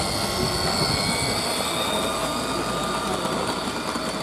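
A 16mm-scale model Kerr Stuart diesel locomotive hauling a train of small open wagons running past on garden railway track, with a steady high whine. Light, regular clicking of the wheels over the track joins in toward the end.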